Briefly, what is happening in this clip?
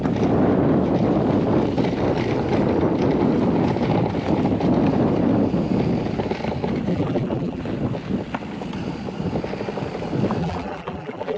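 Riding noise of a mountain bike going fast down a dirt trail, heard from a chest-mounted action camera: steady wind rush over the microphone, tyre roar on the dirt, and frequent knocks and rattles from the bike over the rough ground.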